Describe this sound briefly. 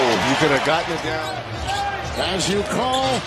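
A basketball being dribbled on an arena's hardwood court, a scatter of short knocks, with faint voices behind.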